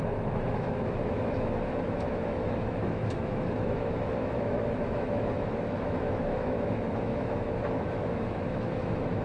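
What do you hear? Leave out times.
Combine harvester running under load while harvesting corn, heard from inside the cab: a steady machinery drone with a constant hum and no change in pace.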